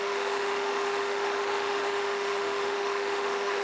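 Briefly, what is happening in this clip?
Fishing vessel's engines and deck machinery running with a steady drone: a constant mid-pitched hum over hiss.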